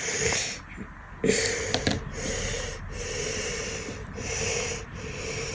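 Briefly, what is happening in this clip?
A person breathing noisily through the nose close to the microphone.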